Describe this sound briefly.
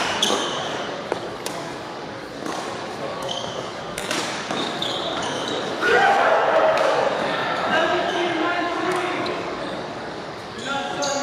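Doubles badminton rallies in a large, echoing hall: repeated sharp pops of rackets striking the shuttlecock, with shoes squeaking on the court surface in short clusters.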